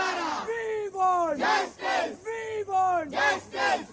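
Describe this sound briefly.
A group of women protesters shouting slogans together, loud short chanted phrases that fall in pitch and follow one another in a quick, steady rhythm.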